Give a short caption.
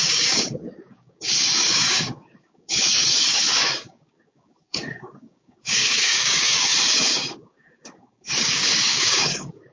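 Breath blown hard through a drinking straw onto wet acrylic paint, pushing the paint across the canvas.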